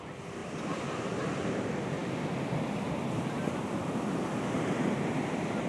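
Ocean surf breaking on a sandy beach, a steady rush of waves that gets louder about half a second in.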